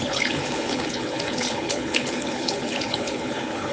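Bathroom sink tap running while hands are washed under the stream, with small splashes throughout.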